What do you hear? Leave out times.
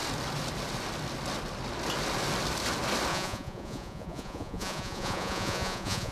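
Heavy wind-driven rain pelting a vehicle's windshield and body in the storm winds of a tornado, heard from inside the cabin, surging and easing in gusts with a couple of brief lulls, over a steady low rumble.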